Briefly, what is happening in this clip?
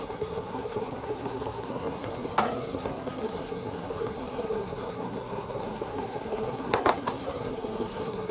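Milling machine spindle running steadily at high speed with a Hornady case-trimming cutter head, a constant hum with a steady whine, while .308 Winchester brass cases are trimmed one after another.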